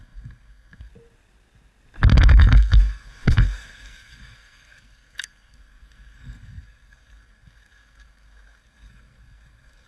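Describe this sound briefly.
Plastic whitewater kayak launching off a muddy riverbank into the water.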